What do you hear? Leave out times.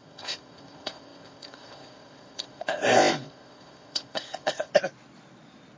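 A woman coughing and clearing her throat in three short bouts.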